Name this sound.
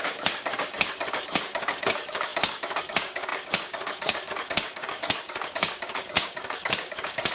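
engine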